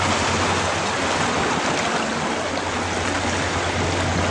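Small sea waves washing and lapping over the rocks of a rocky shore, a steady, even wash of surf.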